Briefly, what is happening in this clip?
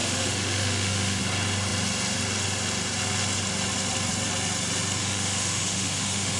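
Walk-behind gasoline lawn mower running steadily under load while mowing grass, its engine note holding an even pitch with a slight rise and fall in level.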